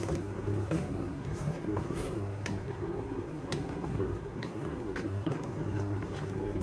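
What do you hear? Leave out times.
Chicken stew in a milk sauce simmering and bubbling in a stainless steel pan, with scattered small clicks and a few sharper taps from the stirring spoon against the pan, over a steady low hum. The sauce is being brought to a boil so that it thickens.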